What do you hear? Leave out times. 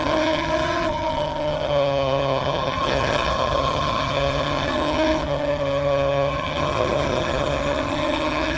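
1000 cc Yamaha engine of a Formula Gloria single-seater race car at high revs, heard from the cockpit.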